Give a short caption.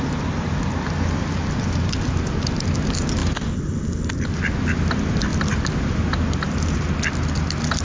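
A duck calling over a steady low hum, with many faint clicks.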